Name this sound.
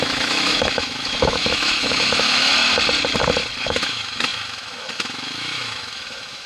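ATV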